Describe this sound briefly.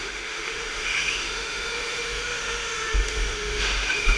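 Electric go-kart motor whining, its pitch rising and falling as the kart speeds up and slows through the corners, with a few short low thumps.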